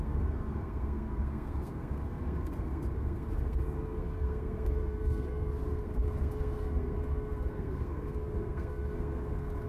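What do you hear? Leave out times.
Inside the cabin of a taxiing Boeing 737 MAX 8: a steady low rumble from the wheels and its CFM LEAP-1B engines at taxi power.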